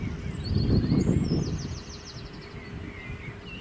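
Small birds singing in quick chirps and rapid trills, over a low, uneven rumble that eases about one and a half seconds in.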